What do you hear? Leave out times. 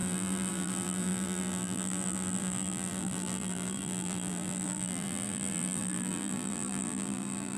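Scratch-built vertical oscillating-cylinder (wobbler) model steam engine running at speed, a steady mechanical hum with a high hiss of steam.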